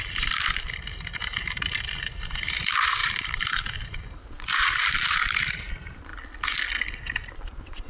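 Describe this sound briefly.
Charred shells of grill-roasted chestnuts crackling and tearing as fingers peel them, in a run of short, irregular crackles.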